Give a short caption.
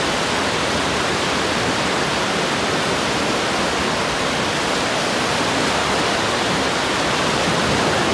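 Steady, even rushing hiss that does not change, like static or a constant flow of water, with no distinct events.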